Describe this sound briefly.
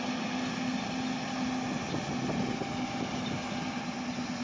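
John Deere S780i tracked combine harvester running while combining wheat: a steady engine and machinery drone with a held hum.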